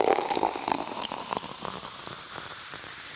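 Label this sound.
drink pouring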